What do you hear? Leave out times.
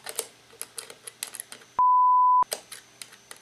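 A censor bleep.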